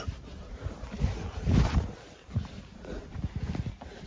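Rustling and rubbing of a carpet being pulled over the body, with bumps and scraping of fabric and an arm against the phone's microphone; the loudest rustle comes about two seconds in.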